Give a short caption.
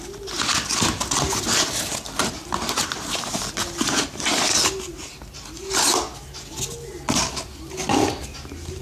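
Cardboard shipping box and paper wrapping rustling and scraping as they are handled and a phone's retail box is pulled out.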